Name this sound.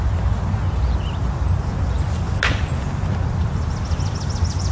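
sword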